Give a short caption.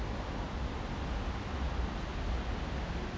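Steady hiss of rain over a low rumble of city traffic.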